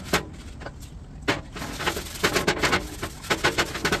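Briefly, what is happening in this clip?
Scattered clicks and knocks of metal parts and tools being handled at a workbench.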